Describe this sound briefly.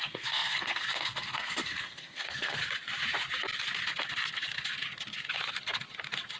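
A sheet of origami paper being folded and creased by hand: faint rustling and crinkling, broken by sharp little crackles as the folds are pressed flat.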